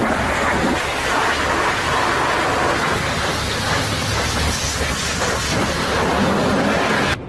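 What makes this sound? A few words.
pressure washer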